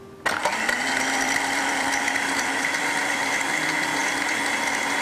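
Anex electric blender switched on less than half a second in: the motor spins up with a brief rising whine and then runs steadily at full speed, blending a jug of water, ice cubes and mint leaves.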